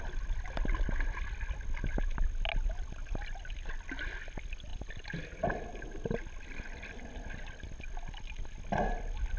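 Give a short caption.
Muffled underwater noise picked up by a GoPro in its waterproof housing.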